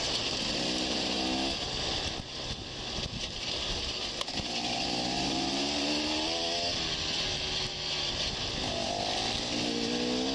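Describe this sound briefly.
Enduro motorcycle engine heard from on the bike, repeatedly revving up in rising pitch and easing back off as it is ridden over rough ground. A steady rush of wind noise on the microphone runs underneath.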